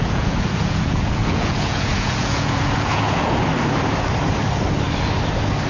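Steady wind noise on the microphone over sea surf washing against rocks.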